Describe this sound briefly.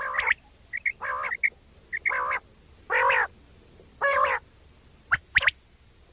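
Quail giving its 'wong wong' call.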